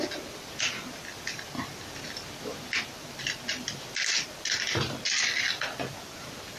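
Small plastic clicks and scrapes of hands handling a black plastic inline fuse holder on a power cable, fitting its spring and fuse: a single click about half a second in, then a run of irregular clicks in the second half.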